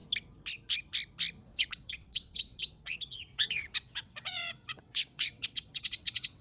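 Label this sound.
shrike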